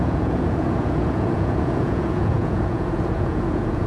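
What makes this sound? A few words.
vehicle interior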